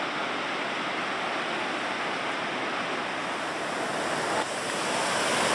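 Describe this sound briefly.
Victoria Falls: the steady rush of a large waterfall and its river rapids.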